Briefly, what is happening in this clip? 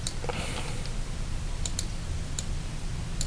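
Scattered, irregular clicks of a computer mouse and keyboard, over a steady low hum.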